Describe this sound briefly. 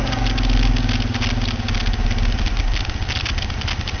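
Quad (ATV) engine running as the quad rides a rough dirt trail, its engine note rising and falling with the throttle over a steady low rumble.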